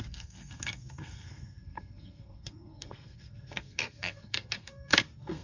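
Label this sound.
bamboo knocking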